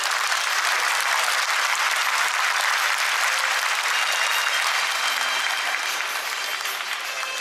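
Spectators in the stands applauding, a dense steady clapping that eases off slightly near the end.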